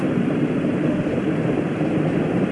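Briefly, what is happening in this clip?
Steady low rumble of the Space Shuttle Challenger's solid rocket boosters and main engines during ascent, heard through television broadcast audio.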